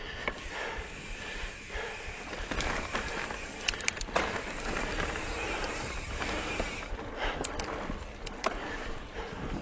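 Mountain bike riding over dirt singletrack: steady tyre rumble and wind buffeting, with sharp clicks and rattles from the bike over bumps a few times.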